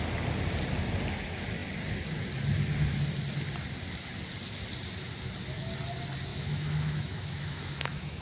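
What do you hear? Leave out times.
Gusty wind rumbling on a phone's microphone over a steady rushing hiss, just after a powerful wind storm.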